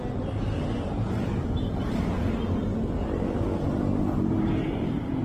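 Garbage truck's engine idling steadily close by, with street traffic around it.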